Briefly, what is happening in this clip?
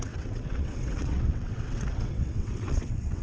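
Pivot Firebird mountain bike descending a rocky dirt trail: tyres crunching over gravel and stones, the bike rattling, with sharp knocks over rocks now and then. Wind buffets the action-camera microphone throughout.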